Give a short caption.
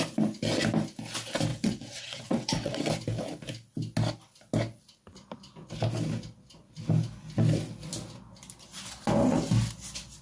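Wooden spoon stirring and scraping batter in a plastic mixing bowl, in runs of quick knocks and scrapes against the bowl's sides.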